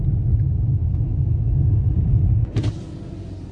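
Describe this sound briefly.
Low road rumble inside a car driving on a dirt road.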